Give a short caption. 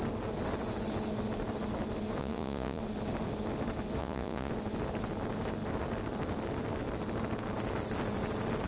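Quadcopter drone's propellers and motors humming steadily.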